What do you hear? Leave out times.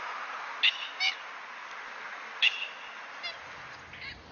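Chestnut teal calling.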